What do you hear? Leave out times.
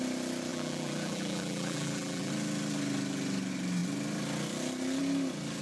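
Car engine revving hard through a long burnout, with the tyres spinning and smoking on wet ground.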